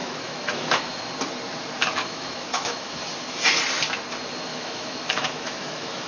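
Miele S6 canister vacuum running as its floor head is pushed over carpet, a steady rushing hum broken by scattered sharp clicks and one brief hissing rush about halfway through.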